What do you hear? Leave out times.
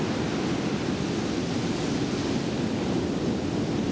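Ocean surf breaking on a sandy beach, a steady rush of waves with some wind on the microphone.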